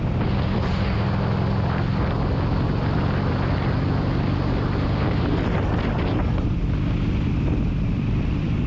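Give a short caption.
2007 Harley-Davidson Sportster 883 Custom's air-cooled V-twin running steadily at cruising speed, heard from the rider's helmet with wind rushing over the microphone.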